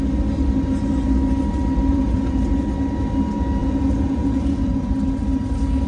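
Airbus A320 cabin noise in flight: the steady rumble of the jet engines and rushing air heard from a window seat as the airliner climbs after takeoff, with a steady hum and a thin high whine that strengthens about half a second in.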